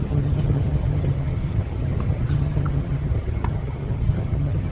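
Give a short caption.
Strong wind buffeting the camera microphone with a steady low rumble. A few faint sharp taps of a tennis ball being struck sound through it.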